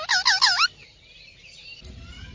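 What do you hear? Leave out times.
Indian ringneck parakeets giving repeated high-pitched calls in short bursts.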